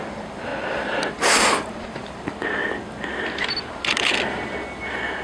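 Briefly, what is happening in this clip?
Heavy, quick breathing of a person out of breath from running, close to the microphone.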